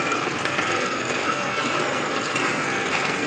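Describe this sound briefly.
Cotton candy machine running, its spinner head turning at speed with a steady, rough mechanical whir.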